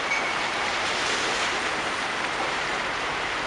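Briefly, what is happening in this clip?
Steady wash of sea waves with wind noise.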